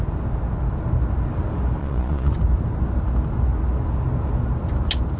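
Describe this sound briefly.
Steady low rumble of a car driving at highway speed, heard inside the cabin: tyre and engine noise with a few faint clicks.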